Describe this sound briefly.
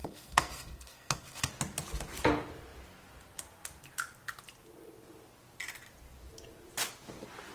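Kitchen handling sounds: scattered sharp taps and clinks as an egg is cracked on the rim of a stainless steel mixing bowl.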